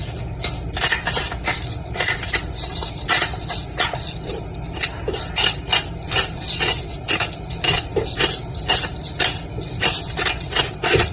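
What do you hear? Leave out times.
Hand-twisted spice grinder grinding over a soup pot.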